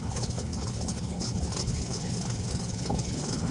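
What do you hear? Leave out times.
Drag race car's engine running loud with a rapid clatter.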